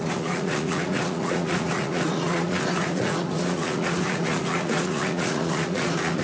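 Hands rolling and stretching a piece of yeasted bread dough back and forth on a worktop: a rhythmic dry rubbing, about four strokes a second, over a steady low hum.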